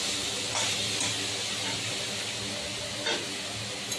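Leafy greens (saag) sizzling steadily in a steel kadai over a gas burner, with three short taps of a steel spatula against the pan, about a second in and again near the end.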